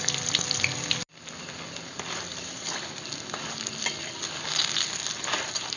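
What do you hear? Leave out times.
Spring rolls deep-frying in hot oil in a wok, sizzling and crackling, while a metal spatula turns them in the oil.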